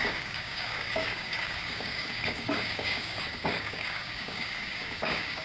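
Red silicone spatula stirring and scraping thick almond halwa in a nonstick kadhai, with a faint sizzle from the pan and soft, irregular taps of the spatula, the loudest about four and a half seconds in.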